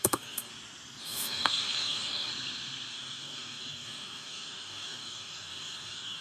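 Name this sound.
computer mouse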